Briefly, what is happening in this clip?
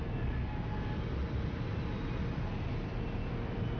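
Inside the cabin of an Audi A4 1.9 TDI at about 255 km/h: a loud, steady rush of wind and road noise over the drone of its four-cylinder turbodiesel engine.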